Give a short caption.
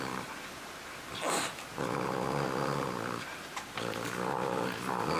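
Cat growling with a toy clamped in its teeth, three long growls.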